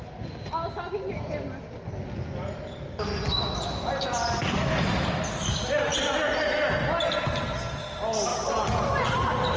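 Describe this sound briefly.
Indoor volleyball rally in an echoing gym: the ball struck again and again by players' hands and arms, amid players' shouts and chatter.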